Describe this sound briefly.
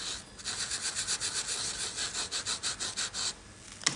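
Small cloth pad rubbed briskly back and forth over a metal nail-art stamping plate, a faint run of quick scrubbing strokes.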